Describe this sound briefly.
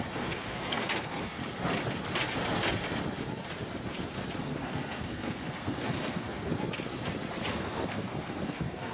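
Steam locomotive running along the track: a steady clatter of wheels and running gear, with many short sharp clanks.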